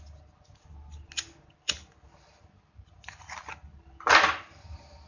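A cat eating from a metal bowl on a hard floor: scattered small clicks and chewing sounds, with a short rustling burst of noise about four and a half seconds in.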